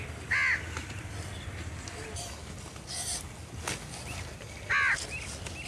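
A crow cawing twice, about four seconds apart, each caw short and single, with a single sharp click in between and a faint rural background.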